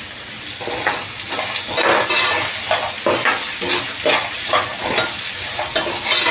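Peanuts, onion and green chillies sizzling in oil in a metal frying pan. From about half a second in, a spatula stirs and scrapes the pan in repeated strokes, about two a second.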